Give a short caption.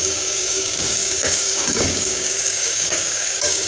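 Cashews and whole spices frying in hot oil in an aluminium pressure cooker.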